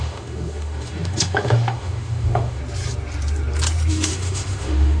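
Handling noise: rubbing and a few light clicks as a black folding case is opened and moved about close to the microphone, over a steady low rumble.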